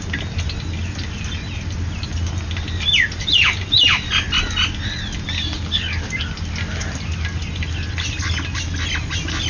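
Birds chirping and calling: many short, sharp, falling notes, with a louder burst of calls about three and a half seconds in. A steady low hum runs underneath.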